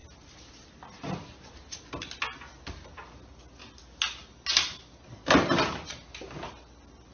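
A stainless steel refrigerator door being pulled open by a corgi, then scattered knocks and rattles as the dog reaches into the fridge. The loudest clatter comes a little past halfway.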